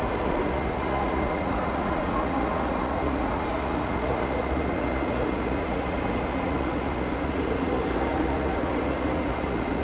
Frankfurt (Main) Hauptbahnhof, Gleis - 27. März 2020 Gleis 18
Actually the recorded platform also last week was 18. While on the 20th of march an anouncement is to be heard that the train to Bruessels does not leave, there is nothing today. The train is still in the schedule, but it is not anounced anymore. Just silence. What is to be heard are the anouncements for regional trains, in this case to Wächtersbach. The microphone walks through a tunnel to a different platform (11).